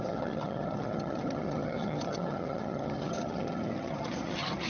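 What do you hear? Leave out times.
Steady road and engine noise heard from inside a moving vehicle's cabin.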